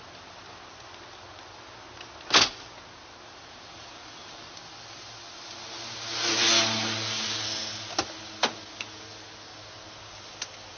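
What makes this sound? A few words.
door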